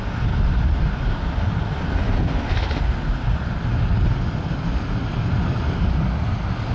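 Inside a moving car's cabin: a steady low rumble of road and engine noise from driving, with one short click about two and a half seconds in.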